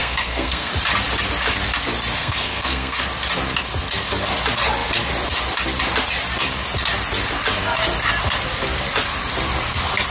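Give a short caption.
Food frying and sizzling on a hot plate, a steady hiss broken by many sharp clicks and taps.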